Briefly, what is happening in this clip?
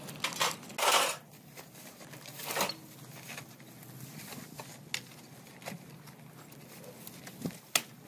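Scattered clinks, knocks and scrapes of manual clearing work with hand tools and debris.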